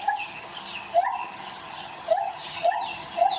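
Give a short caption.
Gibbon singing.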